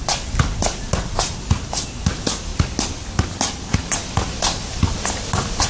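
Football being juggled with the feet on concrete: a steady run of dull thuds as the ball is kicked up again and again, about four touches a second, some louder than others.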